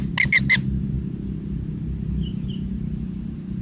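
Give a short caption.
Kingfisher nestlings giving rapid rattling begging calls, a fast churring train of clicks.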